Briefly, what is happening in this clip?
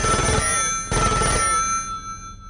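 Telephone bell ringing.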